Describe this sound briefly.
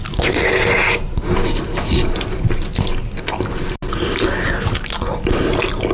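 Close-up chewing and wet mouth clicks of a person eating rice and fish curry by hand, with fingers squishing rice and gravy together on a plate.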